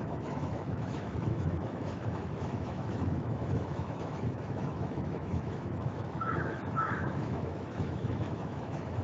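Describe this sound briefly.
Steady low background noise: room rumble and microphone hiss picked up by a lecture recording.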